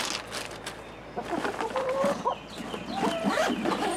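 Ice cubes shifting and rustling as items are pushed into a soft cooler. From about one and a half seconds in, chickens cluck in short, irregular calls.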